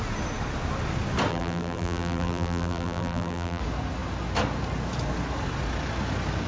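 Steady rumble of street traffic, with two sharp clicks, about a second in and again just before four and a half seconds in.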